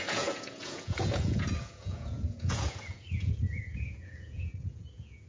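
Gusts of wind buffeting the microphone, a rumbling rush in uneven surges, for about three seconds. Then it eases and small birds chirp in short rising and falling notes over a faint low rumble.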